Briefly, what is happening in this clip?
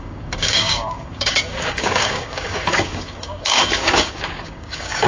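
Steel tongs clinking and scraping against a small steel stove canister and its metal tray as the stove is lifted apart, with charred wood pellets rattling. It comes in several separate clattering bursts.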